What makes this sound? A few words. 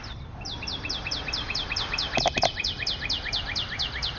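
bird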